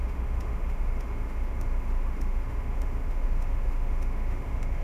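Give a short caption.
Steady low engine and road hum of a car idling in traffic, heard from inside the cabin, with a faint regular ticking.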